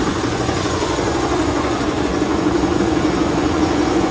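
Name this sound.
car engine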